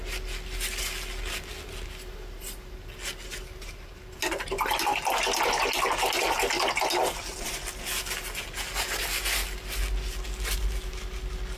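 A paintbrush being wiped clean: about three and a half seconds in, a burst of quick rubbing and rustling with small clicks lasts about three seconds. Otherwise only a faint steady hum.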